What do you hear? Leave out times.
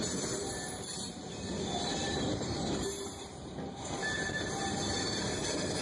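Freight boxcars rolling past close by, their steel wheels squealing against the rail in thin tones that come and go, with a couple of sharp clunks along the way.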